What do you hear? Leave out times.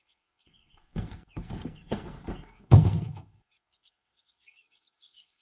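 Small birds chirping faintly on and off.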